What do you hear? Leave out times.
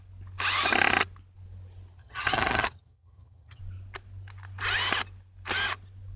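Cordless drill driving screws into a wooden board.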